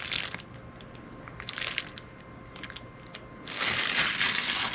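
Clear plastic bag crinkling and crackling around a die-cast toy truck cab as it is handled. A quieter stretch with a few small clicks comes in the middle, and the crinkling picks up again near the end.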